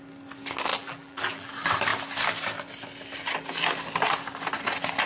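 Paper leaflets and a folded paper manual rustling and crackling as they are handled and unfolded, in a run of irregular crackles starting about half a second in.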